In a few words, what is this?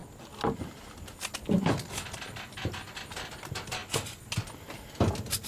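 rifle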